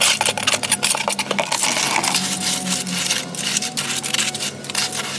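Wet concrete pouring from a bucket into a steel wheel rim and slopping around a steel post, with dense crackling and clinking of gravel throughout.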